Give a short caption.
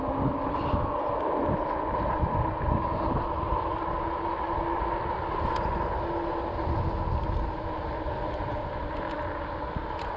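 RadRover electric fat-tire bike on the move: a steady whine from the hub motor that steps up in pitch a couple of times as speed changes, over constant tyre hum and gusts of wind rumble on the microphone.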